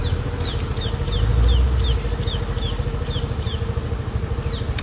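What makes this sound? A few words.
bird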